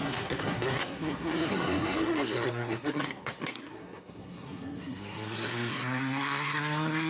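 Citroën DS3 rally car passing close, then accelerating away hard. The engine note climbs, breaks with two sharp cracks a little before halfway, then climbs again for several seconds until a gear change near the end.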